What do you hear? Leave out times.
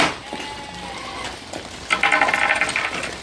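Hooves of a flock of sheep and goats clattering on an asphalt road.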